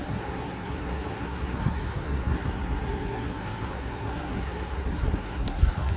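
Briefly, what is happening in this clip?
A steady low background rumble, with a few faint scratches of a bamboo reed pen (qalam) drawn across paper during calligraphy writing.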